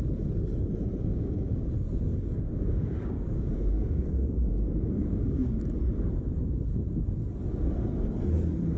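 Steady low rumble of wind on an action camera's microphone mixed with city traffic, heard from a bicycle riding among cars and scooters.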